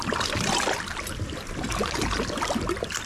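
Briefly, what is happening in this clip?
Pedal kayak moving through water, the water splashing and lapping against the hull, with irregular knocks and a few short high chirps.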